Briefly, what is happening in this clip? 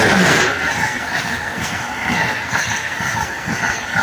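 Amtrak ACS-64 electric locomotive and its passenger coaches passing through a station at speed.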